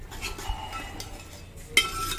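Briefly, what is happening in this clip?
Long metal ladle stirring and scraping inside a large metal cooking pot of simmering curry, with irregular clinks of metal on metal.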